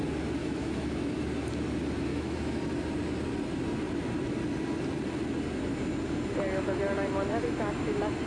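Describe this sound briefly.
Steady jet engine and airflow noise heard inside the cabin of a Boeing 757-300 on approach.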